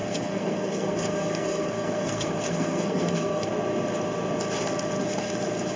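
Newspaper crinkling and rustling in short, scattered crackles under two puppies' paws as they scuffle, over a steady background hum.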